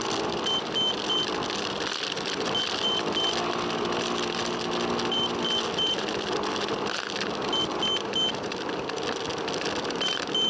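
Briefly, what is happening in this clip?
Car driving at night heard from inside the cabin.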